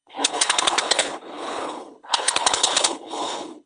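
Small neodymium magnetic balls snapping together in two quick runs of about eight sharp clicks each, each run followed by a softer rattle of balls rolling and shifting against one another.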